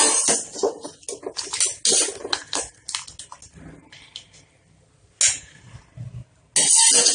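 A wire-mesh spider strainer scraping and clinking against a steel pot as parboiled potato cubes are scooped out of the water, with scattered light clinks, one sharp clank about halfway through, and a longer scrape near the end.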